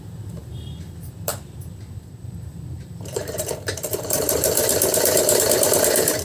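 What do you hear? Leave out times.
Motorised sewing machine stitching through net fabric and paper buckram in two runs.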